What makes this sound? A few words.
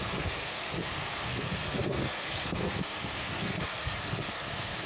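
wind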